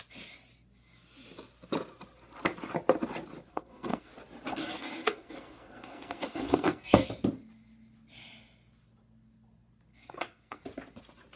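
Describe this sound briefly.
Cardboard shipping box being torn open and rummaged through by hand: flaps and packing tape ripping, cardboard rustling and crinkling in irregular bursts with short pauses and a few sharper cracks.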